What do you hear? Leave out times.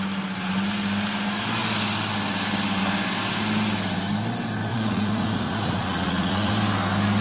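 Mercedes-Benz G-Class Professional off-roader's engine running under load as it drives across rough hillside terrain, its pitch rising and falling a little with the throttle.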